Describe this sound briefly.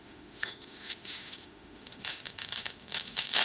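A crisp baked wafer tray being cracked and snapped apart by hand.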